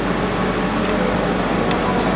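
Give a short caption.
Steady whirring of a machine cooling fan, broken by short sharp clicks.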